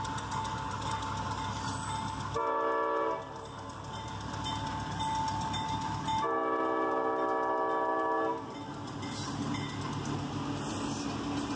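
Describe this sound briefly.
GE B36-7 diesel-electric locomotive sounding its horn, a chord of several notes, in the grade-crossing pattern: long, long, short, long. The engine rumble grows as it nears. After the last blast, freight cars roll past with a steady rumble.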